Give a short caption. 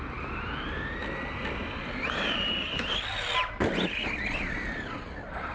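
Brushless electric motor of a VKAR Racing Bison V2 RC truggy whining as it drives, the pitch rising and falling with the throttle.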